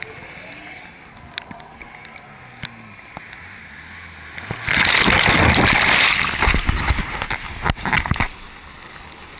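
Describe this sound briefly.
Lake water splashing and sloshing against a GoPro's waterproof housing as it floats.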